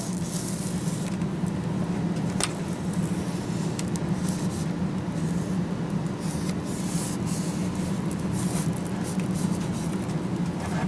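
Covering iron sliding over laminating film on a foam tail surface, giving a soft, irregular hiss, over a steady low hum. One sharp click about two and a half seconds in.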